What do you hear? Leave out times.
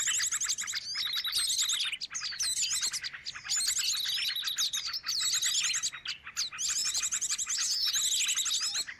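Bird-trapping lure recording of small songbirds: a dense, unbroken mix of high chirps, fast trills and downward-sliding whistles.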